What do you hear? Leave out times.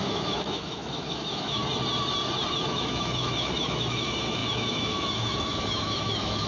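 Battery-powered ride-on toy quad running, its electric motor giving a steady, slightly wavering whine over the rumble of its plastic wheels on asphalt.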